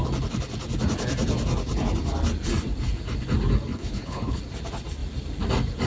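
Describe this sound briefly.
Pencil drawing on paper: faint, rapid, irregular scratching strokes as the pencil is worked back and forth.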